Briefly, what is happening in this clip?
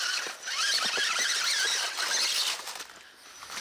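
Electric motor and gear drive of a custom Axial Wraith-based RC rock crawler whining, the pitch wavering up and down with the throttle.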